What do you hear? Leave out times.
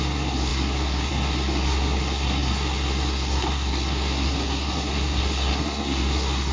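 SANY SY75C mini excavator's diesel engine running steadily while it digs.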